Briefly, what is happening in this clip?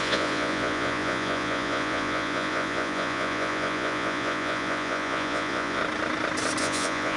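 Heavy diesel trucks idling with a faint high whine.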